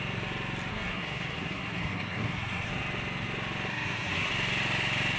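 A small engine running steadily at an even speed, with a steady hiss that grows a little louder near the end.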